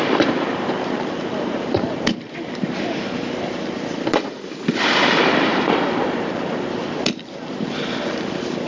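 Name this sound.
fireworks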